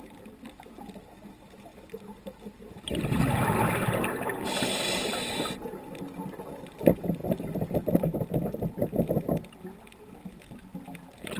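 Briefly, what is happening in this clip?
Scuba diver breathing underwater through a regulator.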